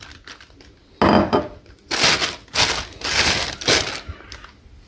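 Thin plastic carrier bag crinkling and rustling as raw pork pieces are pushed into it by hand, in four loud bursts starting about a second in.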